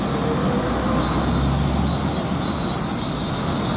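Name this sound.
insects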